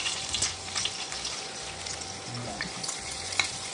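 Chopped onions frying in hot sunflower oil with spluttered mustard seeds in a kadai: a steady sizzle full of small crackles, stirred with a spoon.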